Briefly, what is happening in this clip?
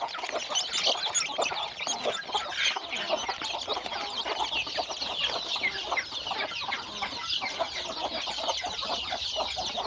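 A flock of young chickens peeping and cheeping without a break, many short, high, overlapping calls.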